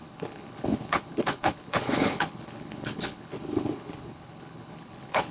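Scattered sharp taps and knocks of a cat's paws striking a computer monitor screen. A short scratchy rustle comes about two seconds in.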